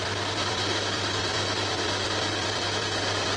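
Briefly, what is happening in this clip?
Ghost box (spirit box) putting out steady, loud radio static as it scans through radio stations, with a low hum underneath.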